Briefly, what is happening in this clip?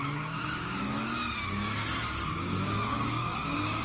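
Two Nissan 350Zs doing donuts, their tyres squealing without a break while the engines rev up and down over and over.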